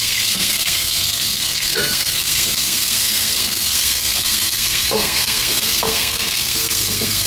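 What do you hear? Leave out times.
Onions and bell peppers sizzling in hot oil in a wok.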